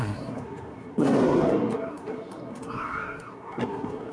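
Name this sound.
firecracker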